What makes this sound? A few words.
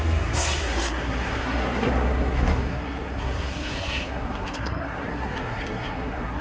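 vehicle engine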